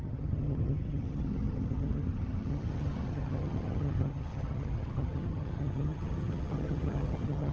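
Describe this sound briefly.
Wind rushing over the microphone of a moving rider.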